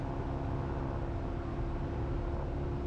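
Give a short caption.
Cessna 172's piston engine and propeller running steadily at climb power, heard inside the cabin as a loud, even drone.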